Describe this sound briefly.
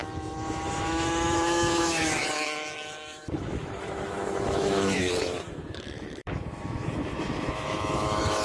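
Vintage racing motorcycle engines running hard on a track, several passes in turn, each engine note rising and falling in pitch as it comes by.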